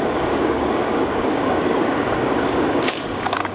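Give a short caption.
Homemade charcoal foundry furnace running under its forced-air blower: a steady rush of blown air and fire, with a few sharp crackles from the burning charcoal.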